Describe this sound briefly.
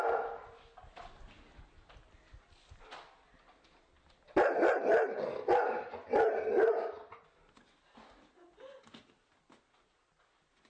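A dog barking in several loud bursts, with a fainter whine in between.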